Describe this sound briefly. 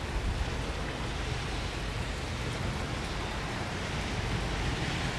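Steady rainfall.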